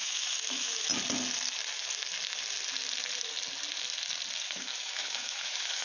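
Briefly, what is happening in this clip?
Chopped onion, spring-onion greens and green chillies sizzling steadily in hot oil in an aluminium kadhai while being stirred with a metal slotted spatula. They are being sautéed until they turn pink.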